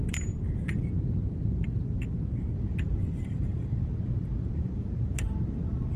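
Sectioned metal tarp pole clinking as its sections are handled and fitted together: several sharp clinks, the loudest about half a second in with a brief ring and another near the end, over a steady low rumble.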